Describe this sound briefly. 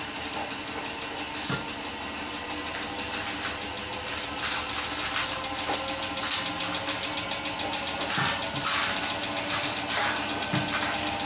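Hotpoint WMFUG 942 9 kg washing machine's drum motor turning and gradually speeding up, a whine that rises slowly in pitch. Scattered clicks and knocks sound over it.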